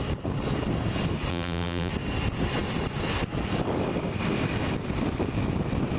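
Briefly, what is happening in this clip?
Yamaha XTZ 150 Crosser's single-cylinder engine running at cruising speed, mixed with heavy wind noise buffeting the microphone in strong crosswinds.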